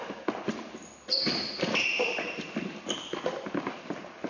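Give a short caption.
Badminton rally on a wooden sports-hall floor: rackets hitting the shuttlecock, footfalls thudding on the boards, and several short high squeaks of court shoes as the players move.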